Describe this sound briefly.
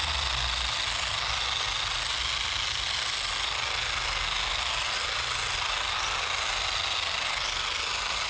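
Small cordless electric trimmer running steadily, its blades buzzing as it cuts through garden plants.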